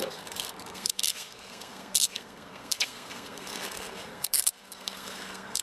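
Handcuffs being put on a man's wrists behind his back: short bursts of metallic ratcheting clicks, about six in all, the loudest about two seconds and four and a half seconds in.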